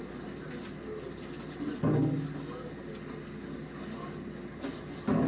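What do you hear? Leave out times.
Kitchen tap running into the sink during dishwashing.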